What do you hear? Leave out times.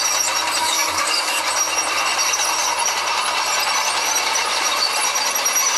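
Fiat 120C crawler working under load with disc harrows, its engine running steadily along with the clank of its steel tracks.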